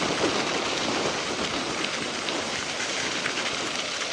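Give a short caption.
Mountain bike rolling fast on a gravel dirt road, with wind rushing over the microphone and rumble from the tyres on the gravel.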